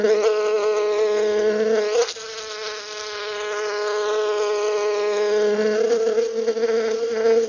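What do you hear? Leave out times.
Hoofbeats of a herd of horses, a dense run of irregular thuds.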